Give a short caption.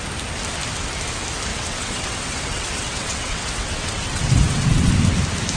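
Steady rain falling.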